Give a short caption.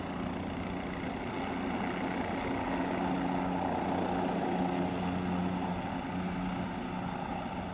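Bell 407 helicopter hovering low: the steady whine of its single turboshaft engine over the beat of its four-blade main rotor.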